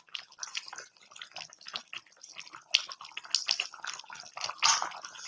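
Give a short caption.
Chicken curry simmering in a metal pan: irregular bubbling and popping of the gravy, with one louder knock late on.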